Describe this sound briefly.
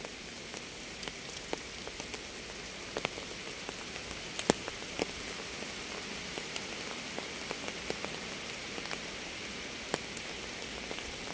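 Steady rain falling on a surface.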